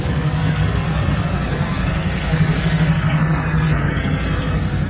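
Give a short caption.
City street traffic: car engines running in slow traffic close by, a steady low engine hum under road noise.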